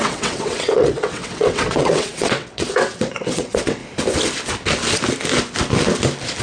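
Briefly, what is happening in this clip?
Thin white protective wrapping crinkling and rustling in irregular crackles as it is pulled off a small device and crumpled up by hand.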